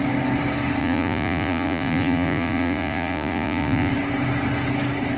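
Truck crane diesel engines running steadily while hoisting, with an even, unchanging hum.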